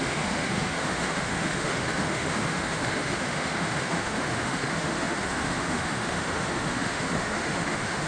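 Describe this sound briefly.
A rocky woodland brook running over and between stones: a steady rush of water.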